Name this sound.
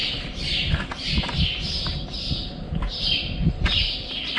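bird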